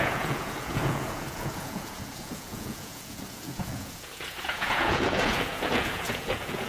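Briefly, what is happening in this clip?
Steady rain with rolling thunder.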